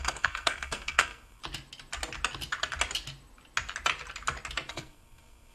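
Typing on the beige keyboard of an Amiga computer: quick runs of key clicks with short pauses between them.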